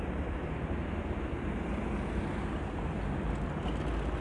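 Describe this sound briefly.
Steady city street noise of road traffic passing, an even rumbling hiss.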